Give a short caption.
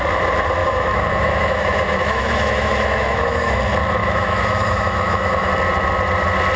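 Quadcopter motors and propellers whining steadily, heard close up from the camera mounted on the drone itself, a hum of several steady tones.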